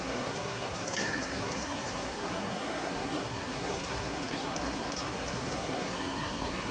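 Small birds chirping in two quick runs of high, short notes, about half a second in and again around four and a half seconds in, over a steady rushing outdoor noise.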